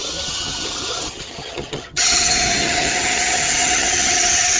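Corded electric drill driving a screw into a pine frame, its motor whining up slightly in pitch; about two seconds in it gives way to a louder, steady high whine from a plunge router cutting along the edge of a pine board.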